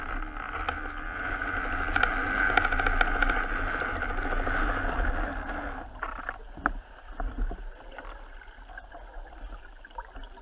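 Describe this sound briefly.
Underwater sound picked up by a camera in a waterproof housing.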